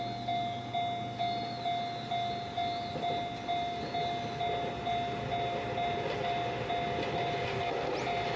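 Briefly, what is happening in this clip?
Japanese level-crossing warning bell ringing in a steady, even pulse while an Izuhakone Railway Sunzu Line electric train approaches and passes over the crossing.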